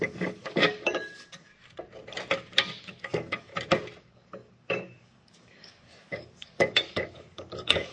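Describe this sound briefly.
Hand tools and steel seed-meter parts clinking, knocking and scraping as the meter box is reassembled: a string of short metallic clicks, with a few louder rubbing bursts.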